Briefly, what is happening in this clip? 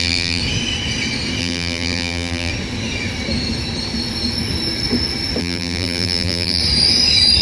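Intercity passenger coaches rolling slowly past with a low rumble of wheels on rail.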